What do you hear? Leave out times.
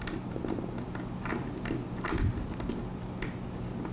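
Scattered light clicks and taps of small metal hardware being handled, as M3 bolts and an end cap are fitted to an aluminium C-channel, over a faint steady hum.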